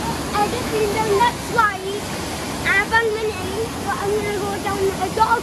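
Steady rush of running pool water, with a voice heard over it on and off.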